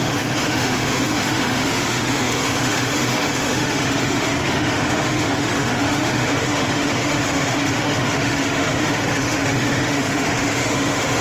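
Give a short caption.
Needle loom for narrow webbing (cotton tape, seat-belt webbing, niwar) running at speed: a fast, steady mechanical clatter with a steady hum underneath.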